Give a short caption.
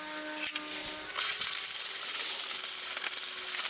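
Abrasive cloth strip pulled back and forth around a wooden ash axe handle, shoeshine-style sanding: a loud, hissing rasp in two long spells.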